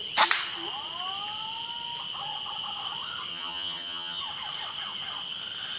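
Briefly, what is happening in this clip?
A steady high insect drone, with green pigeons (punai) giving curving whistled calls a few times.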